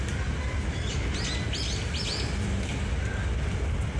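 A bird chirps three times in quick succession about one and a half seconds in, over steady low background noise.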